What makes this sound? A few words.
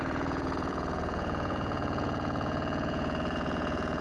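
boat engine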